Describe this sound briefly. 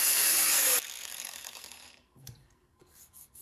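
Power sander with a round sanding disc running steadily against a strip of hardwood: a steady whine over a rough sanding hiss. The sound breaks off abruptly and resumes a few times.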